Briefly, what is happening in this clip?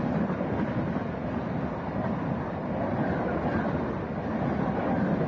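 Rajdhani Express passenger coaches passing close at speed: a steady rushing rumble of wheels on rail and displaced air, swelling and easing slightly as the coaches go by.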